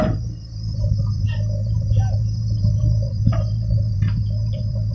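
Diesel engine of a JCB 3DX backhoe loader running steadily as its backhoe bucket digs into soil, with a loud knock right at the start and scattered lighter knocks. Insects chirr steadily in the background.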